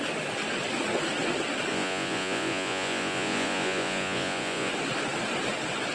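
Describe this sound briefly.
Fast-flowing river water rushing over rocks, a steady unbroken noise.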